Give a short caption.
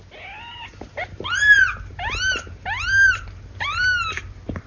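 A tiny kitten mewing over and over in short, high cries that rise and fall in pitch.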